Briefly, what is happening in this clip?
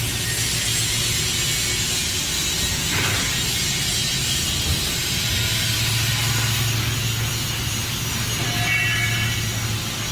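Steady machine-shop noise: a low hum under a continuous hiss.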